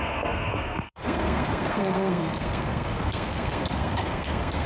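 Heavy rain falling and splashing on a flooded paved yard: a steady hiss dotted with sharp drop splashes, with a brief dropout about a second in.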